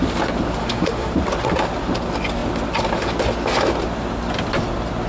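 Cardboard box and packaging being handled as an airsoft pistol is pulled out of it: scattered taps, scrapes and rustles, with a longer scrape about four seconds in.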